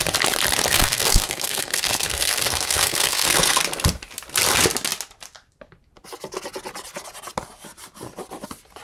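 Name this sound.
packaging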